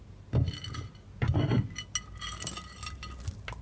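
Kitchen dishware and utensils clinking and knocking: a soft knock about half a second in, another a second later, then a run of light, briefly ringing clinks.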